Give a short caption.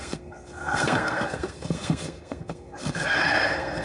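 Plastic oil filter housing cap with its cartridge filter being fitted up into place by hand: quiet rubbing and scraping of plastic.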